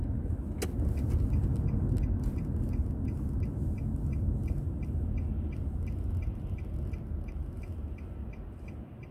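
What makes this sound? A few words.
car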